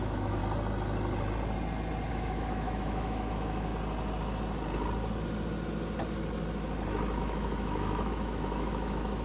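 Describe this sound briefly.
JCB 3DX backhoe loader's four-cylinder diesel engine running steadily while the machine digs.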